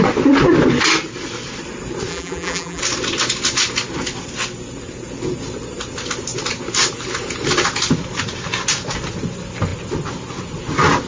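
A short laugh, then a quiet room with scattered light clicks and rustles of hands handling things, several of them sharp ticks spaced irregularly a second or so apart.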